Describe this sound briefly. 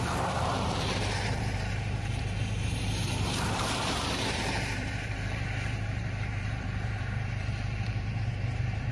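Steady low hum of a car's engine and cabin while it sits in slow traffic.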